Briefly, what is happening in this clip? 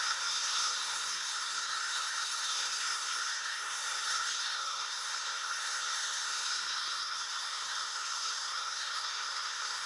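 RA Microturbines 500 model jet turbine running steadily in the JetDrone's turbine housing: a loud, even, high jet hiss with no rise or fall in pitch.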